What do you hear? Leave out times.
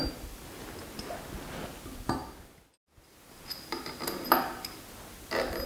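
Metal clinking and knocking as steel lathe chucks, a hex key and screws are handled on a cast-iron drill press table, some knocks leaving a short metallic ring.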